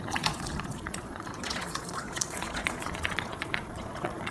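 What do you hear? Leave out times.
Soaked, drained dal being tipped into hot deep-frying oil, the oil sizzling with a steady hiss and scattered sharp pops and crackles as the wet lentils hit it.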